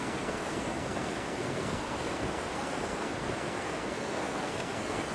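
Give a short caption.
Rough, choppy sea in a harbour entrance channel: a loud, steady rush of breaking and churning waves.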